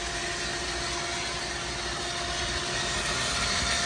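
Reverse-osmosis membrane cleaning machine's pump running steadily with a constant hum, circulating the stage-1 cleaning chemical through the membrane. It grows slightly louder near the end.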